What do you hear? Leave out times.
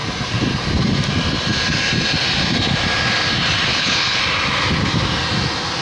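A Boeing 717's twin rear-mounted Rolls-Royce BR715 turbofans running as the airliner rolls away down the runway: a steady jet roar with a faint high whine.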